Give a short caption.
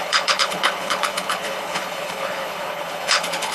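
Chef's knife slicing Thai chinda chillies on a wooden cutting board: quick runs of light taps as the blade meets the board, with short pauses between runs.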